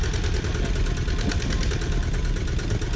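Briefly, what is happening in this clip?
Single-cylinder diesel engine of a two-wheel tractor running steadily while towing a loaded passenger trailer over a bumpy dirt track, with a fast, even beat.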